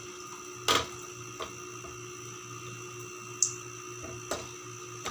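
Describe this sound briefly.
Scattered sharp knocks and clinks of cookware.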